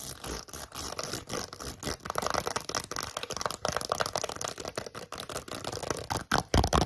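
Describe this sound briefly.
Long fingernails tapping and scratching fast on a packaged set of press-on nails: a dense run of rapid clicks, with a couple of brief pauses.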